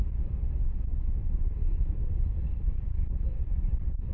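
Car driving along a road, heard from inside: a loud, steady low rumble of road and wind noise that swamps the phone's microphone.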